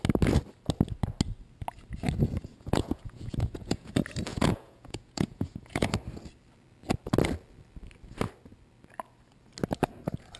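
Foxhound chewing and mouthing a GoPro camera right against its microphone: irregular loud crunches, scrapes and clicks of teeth on the plastic housing, coming in clusters with short pauses.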